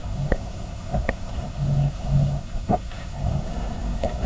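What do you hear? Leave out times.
Underwater sound heard through a camera housing while diving.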